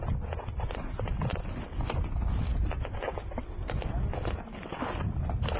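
Footsteps crunching through patchy wet snow and grass, in irregular steps, over a steady low rumble on the microphone.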